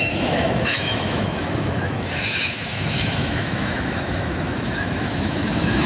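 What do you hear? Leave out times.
CSX freight train of autorack cars rolling past on a curve, steel wheels squealing against the rails over the steady rumble and clatter of the cars.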